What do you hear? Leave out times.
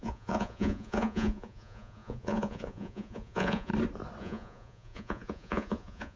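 Scissors cutting through a cardboard shoebox: a run of irregular snips and crunches with gaps between them.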